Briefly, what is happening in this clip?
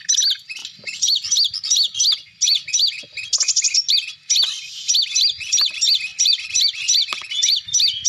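Lure bird calls, a recording of sogon birds played from an MP3 player.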